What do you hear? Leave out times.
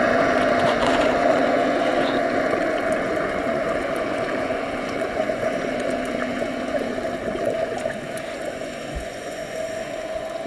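Underwater ambience of water noise.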